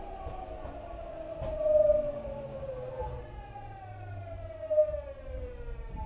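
Tokyu 9000 series Hitachi GTO-VVVF inverter and traction motors whining as the train brakes to a stop. The whine falls steadily in pitch, jumps back up about three and a half seconds in and again near the end, over a low rumble of the wheels on the rails.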